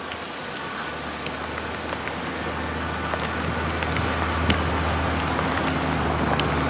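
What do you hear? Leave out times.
Freezing rain and sleet falling: a steady patter with scattered sharp ticks of ice pellets striking icy surfaces, over a low steady hum.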